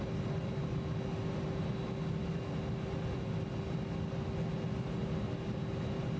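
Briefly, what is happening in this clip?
Cabin noise inside an Airbus A320-200 as it taxis: a steady low rumble with a steady humming tone over it.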